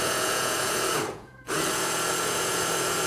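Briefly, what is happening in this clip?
Electric hand blender motor driving a mini chopper bowl, running with a steady whine as it purées chickpeas, tahini and garlic into hummus.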